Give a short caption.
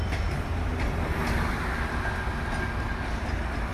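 Norfolk Southern freight train rolling past with a steady low rumble of diesel locomotives and cars on the rails.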